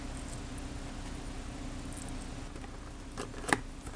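Cardboard CPU retail box being handled and opened by hand: faint rustling and ticks, then two sharp clicks near the end as the box opens, over a steady low hum.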